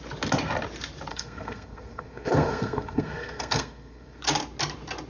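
Oliver typewriter mechanism being worked by hand: a few sharp metallic clicks and clacks, with one loud clack about two and a half seconds in, as the ribbon vibrator linkage is tested after adjustment.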